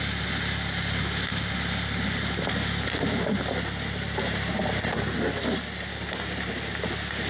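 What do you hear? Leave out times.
A tractor engine runs steadily while its forestry winch drags a beech log over dry leaves, with a hissing, crackling rustle of the log sliding through the leaf litter.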